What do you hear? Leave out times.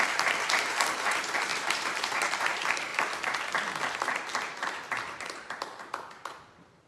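Congregation applauding.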